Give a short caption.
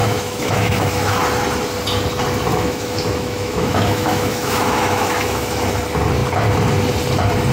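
Wooden spatula stirring and scraping chicken pieces through a thick yogurt sauce simmering in a pan, in quiet irregular strokes. A steady faint hum runs underneath.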